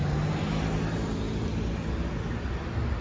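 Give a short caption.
Steady city road traffic: car engines and tyre noise from vehicles passing on a multi-lane road.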